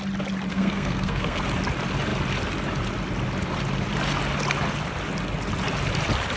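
Sea-Doo jet ski engine running at low throttle as the craft moves off slowly, a steady low hum, with water and wind noise on the microphone.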